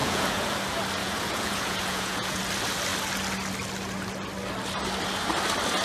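Small waves breaking and washing over shallow water at the shoreline, a steady rush of surf that swells a little near the end as a wave rolls in.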